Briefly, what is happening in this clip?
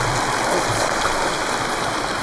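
A steady rushing hiss, like running water.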